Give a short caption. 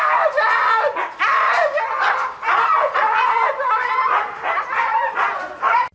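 A husky howling and yowling in a long run of wavering calls, rising and falling in pitch one after another with only short breaks.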